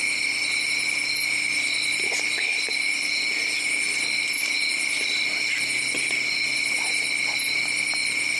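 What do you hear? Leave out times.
Dusk chorus of crickets and other insects: a steady shrill trilling at several overlapping pitches, with a faster pulsing trill above them. A few faint clicks now and then.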